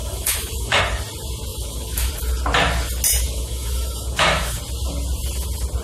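Manual tube roller bending a galvanized steel tube into a ring, worked by hand: sharp metallic clicks and clanks, about seven, unevenly spaced a half second to a second and a half apart, over a faint low hum.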